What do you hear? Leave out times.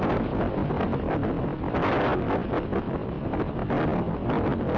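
Loud, unbroken rush of wind buffeting the microphone of a camera riding on a radio-controlled model plane in flight, surging up and down unevenly.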